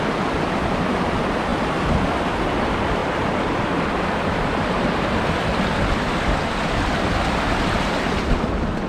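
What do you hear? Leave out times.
Strong gusty wind hitting the microphone over the steady rush of a rocky mountain stream.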